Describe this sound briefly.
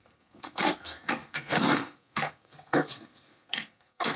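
Screwdriver and fingers working at plastic plug connectors inside a vacuum cleaner's motor housing.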